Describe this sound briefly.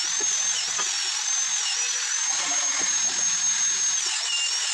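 A high-speed power tool running during turbocharger assembly.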